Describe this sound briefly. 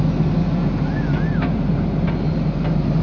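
JCB 3DX backhoe loader's diesel engine running steadily as the machine drives with logs in its front loader bucket.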